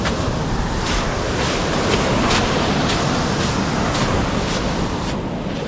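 Waves washing onto the beach under heavy wind buffeting on the microphone, with the walker's footsteps on the beach landing about twice a second.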